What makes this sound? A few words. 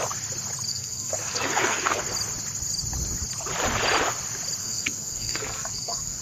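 waves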